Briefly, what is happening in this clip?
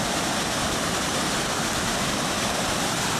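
A waterfall pouring into a rocky river pool.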